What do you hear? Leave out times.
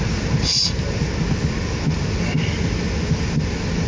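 Steady low hum inside a car's cabin from the running car and its air conditioning.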